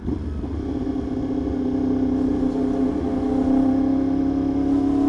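Yamaha R1 inline-four engine running at a steady cruise, its note climbing slightly after about a second, over a low rumble of wind and road.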